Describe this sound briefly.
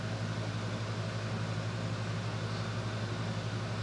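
Arc welding: a steady hum with an even hiss as the arc runs.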